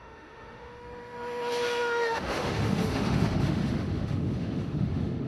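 Racing snowmobile engines at full throttle: a high engine whine climbs and grows louder as the sleds come on, then drops in pitch as they pass close by about two seconds in. A loud rushing of the sleds' running and wind follows.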